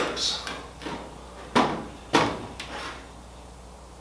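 Sheet metal knocking and clunking as a stainless steel firewall is shifted against aluminium fuselage sides to line up cleco holes: a few sharp knocks, the two loudest about half a second apart near the middle, each ringing briefly.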